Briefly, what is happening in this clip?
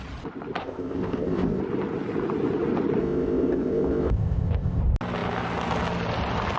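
An SUV towing a travel trailer driving past on a dirt and gravel road: steady tyre and engine noise in several short clips that change abruptly.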